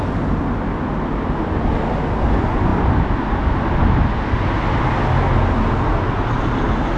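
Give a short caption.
Vehicle on the move.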